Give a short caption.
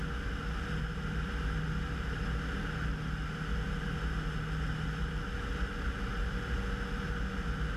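Tanarg weight-shift microlight trike in level flight: its engine and pusher propeller drone steadily with no change in power, under a heavy rumble of wind on the wing-mounted microphone.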